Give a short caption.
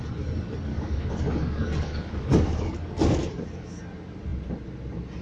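Low engine and road rumble heard inside a moving vehicle's cabin, with a few sharp knocks.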